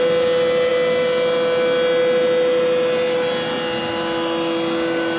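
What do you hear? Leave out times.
Haas DM2 CNC vertical mill machining metal under flood coolant: a steady spindle-and-cutter whine with several fixed tones over the coolant spray.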